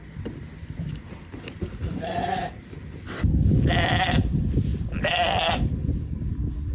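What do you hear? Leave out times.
Sheep bleating.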